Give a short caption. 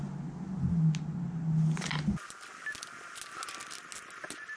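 Hand ratchet clicking in short runs as the bolts on a rear main seal housing are snugged down, with tools clinking against the metal.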